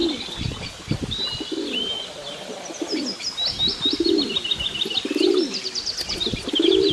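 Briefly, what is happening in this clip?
Small birds chirping and singing in quick high phrases throughout.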